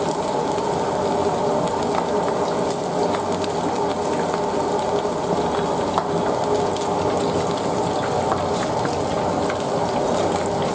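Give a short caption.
Battered chicken feet deep-frying in a wok of hot oil, a steady bubbling sizzle.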